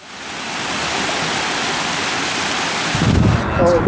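A steady, even hiss fades in over the first second, holds, and stops abruptly about three and a half seconds in. A low rumble comes in just before the hiss ends, and a voice starts near the end.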